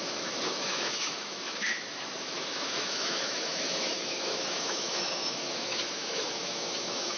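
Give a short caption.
Uniloy blow molding machine running: a loud, steady hiss of machinery and air with a faint hum underneath and occasional sharp clacks.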